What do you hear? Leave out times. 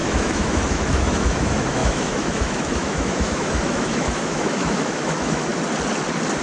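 Water rushing steadily over a concrete spillway, with wind rumbling on the microphone.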